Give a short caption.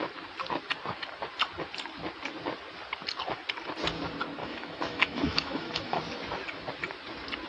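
Close-miked eating sounds of a person eating rice by hand: irregular wet chewing clicks and lip smacks, with the soft rustle of fingers mixing rice on a plate.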